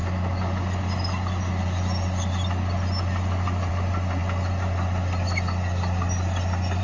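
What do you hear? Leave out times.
Komatsu crawler bulldozer's diesel engine running steadily under load while pushing earth.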